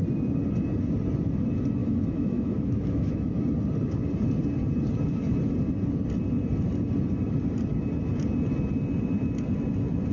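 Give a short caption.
Airbus A320's jet engines heard from inside the cabin, spooling up to takeoff thrust for the takeoff roll.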